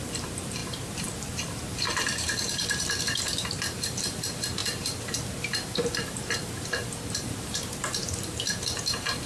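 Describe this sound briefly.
Raindrop ceramic pet drinking fountain running: water trickling and dripping into its bowl as a steady patter of small drips.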